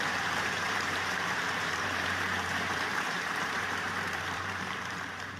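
Large audience applauding, dense steady clapping that begins to die down near the end.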